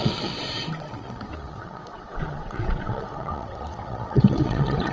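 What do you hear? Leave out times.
Scuba diver breathing on a regulator, heard underwater.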